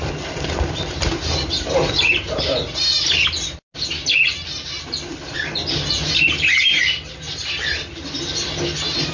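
A flock of budgerigars chirping and chattering in short, quick calls, with some wing flapping. The sound drops out briefly about three and a half seconds in.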